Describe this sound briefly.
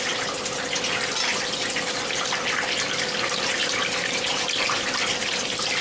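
A thin stream of tap water runs and splashes onto a horse mackerel and a wooden cutting board while a kitchen knife scrapes the last scales off the fish, with many small ticks in the splashing. A steady faint hum sits underneath.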